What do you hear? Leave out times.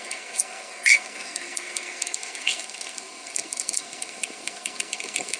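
Sharp metallic clinks of a screwdriver and small metal parts against a motorcycle engine's clutch cover.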